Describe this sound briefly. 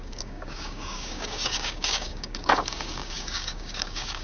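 Irregular small clicks and taps of small objects being handled close by, over a low steady hum.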